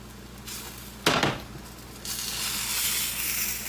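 A sharp clatter of the frying pan and metal spatula about a second in, then a Dutch pancake frying in the pan with a steady sizzle from about halfway on.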